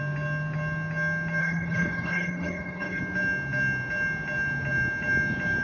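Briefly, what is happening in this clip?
Railroad crossing warning bell ringing in rapid, even strokes, signalling an approaching trolley.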